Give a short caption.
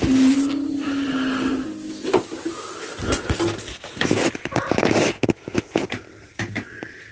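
Scattered knocks, clicks and rustles from a handheld phone camera being carried and handled.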